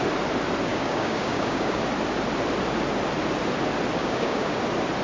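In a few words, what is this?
ocean surf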